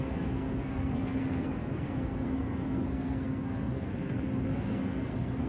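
Steady city street noise: traffic running past under a constant low hum.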